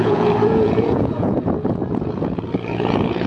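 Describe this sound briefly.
Single-engine propeller light airplane passing close by.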